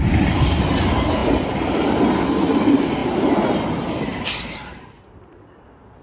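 VIA Rail passenger train passing close by at speed: a loud rush of steel wheels on the rails with a brief squeal near the end. It stops abruptly about four and a half seconds in, leaving only a faint steady background.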